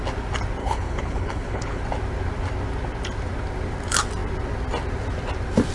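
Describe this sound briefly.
Close-up biting and chewing of crisp lettuce leaf: faint, scattered crunches.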